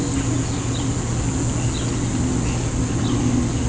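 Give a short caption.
Light ticks and clinks of small metal parts, a bolt and nut being worked by hand on a steel light-mount bracket, over a steady high hiss of outdoor background.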